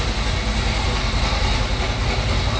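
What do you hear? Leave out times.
Fereday-built ZL1 Camaro's supercharged 6.2-litre V8 running at idle, loud and deep.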